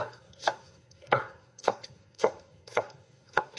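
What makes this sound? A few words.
knife chopping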